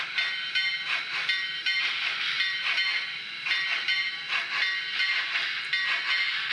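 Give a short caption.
SoundTraxx Tsunami sound decoder in a Mantua HO-scale 2-6-6-2T logging tank locomotive, playing steam-locomotive sounds through the model's small onboard speaker.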